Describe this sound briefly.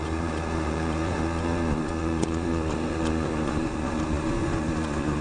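Yamaha 30 hp outboard motor on a 12-foot aluminum boat running at speed with a steady drone, over wind on the microphone and the rush of the wake.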